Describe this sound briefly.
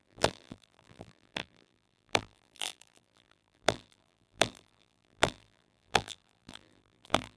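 Hatchet chopping into a dead log.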